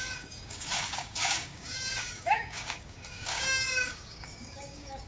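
Two faint, high, wavering animal calls in the background, a couple of seconds apart, like a goat bleating, with some soft rustling between them.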